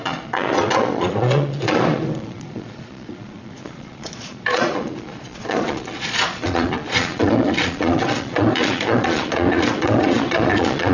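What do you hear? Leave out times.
A power tool cutting into the rusted steel channel iron of a dump truck box. A few scattered knocks come first.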